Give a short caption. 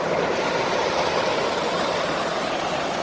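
Spring water pouring from an irrigation pipe and cascading down a small rocky waterfall into a channel.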